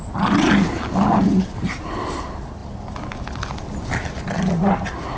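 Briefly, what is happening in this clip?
Two small dogs play-fighting.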